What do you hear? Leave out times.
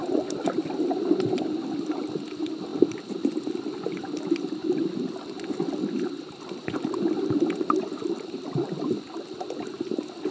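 Muffled underwater water noise heard through the camera, a low rush that swells and fades, with scattered small clicks throughout.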